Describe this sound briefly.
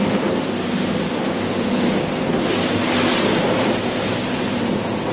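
Boat engine running steadily at speed under the rush of water from the hull and wake, with wind buffeting the microphone in gusts.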